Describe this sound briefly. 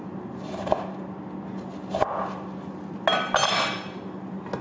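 Kitchen knife slicing lemons on a plastic cutting board.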